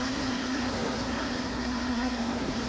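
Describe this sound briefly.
Used Volvo D13M inline-six truck diesel engine running steadily on a test stand, a good engine running well on its test run.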